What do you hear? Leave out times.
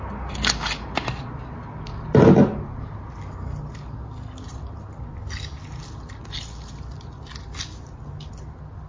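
Kitchen handling sounds: a couple of light clicks.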